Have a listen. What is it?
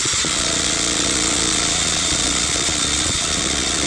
Sound effects > Objects / House appliances
TOOLPowr-Samsung Galaxy Smartphone, CU Pregame Drill Driver, Start, Run, Stop Nicholas Judy TDC
A pregame drill driver starting, running and stopping. Recorded at Lowe's.
drill-driver, Phone-recording, run, start, stop